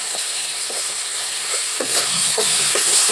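Prawn and tomato masala sizzling in an iron kadai while a metal spatula stirs it, scraping and knocking against the pan. The sizzle gets louder toward the end as the stirring goes on.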